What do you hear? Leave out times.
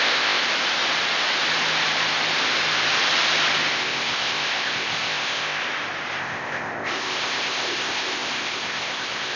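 Heavy rain pouring down: a loud, steady rush that barely changes.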